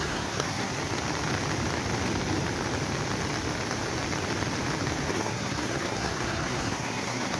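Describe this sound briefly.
Flooded, muddy mountain stream rushing over boulders in heavy rain: a steady wash of water noise.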